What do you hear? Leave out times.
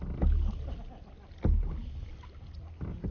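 Sea kayak moving through the water, heard from a camera on its bow: water splashing and sloshing against the hull with the paddle strokes, over a low, gusty rumble of wind on the microphone.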